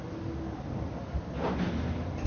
mettmann, st.lambertuskirche, glocken - mettmann, st.lambertus kirche, atmo im kirchturm
aufnahme in der kirchturmspitze - im glockenturm, mittags
soundmap nrw:
social ambiences/ listen to the people - in & outdoor nearfield recordings